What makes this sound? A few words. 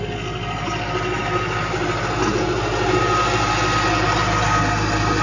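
welding machine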